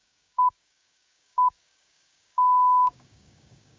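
BBC Greenwich Time Signal, 'the pips': two short 1 kHz beeps a second apart, then the longer final pip of about half a second, which marks the top of the hour.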